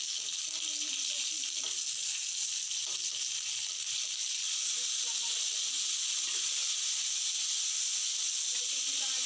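Chopped tomatoes and spices frying in hot oil in a kadai: a steady sizzle that grows louder a little after four seconds in, as the tomatoes go into the pan.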